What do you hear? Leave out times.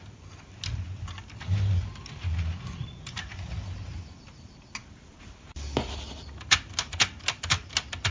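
Small hard plastic clicks and knocks from a Lego Technic car model being handled.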